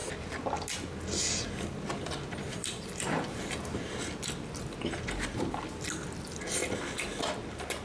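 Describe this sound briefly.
Close-miked ASMR eating sounds of raw seafood being chewed: wet mouth smacks and squishes with many irregular sharp clicks.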